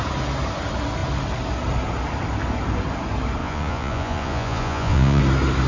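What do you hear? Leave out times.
The BMW 750i's 4.4-litre twin-turbo V8 running with the hood open: a steady mechanical hum with a held tone.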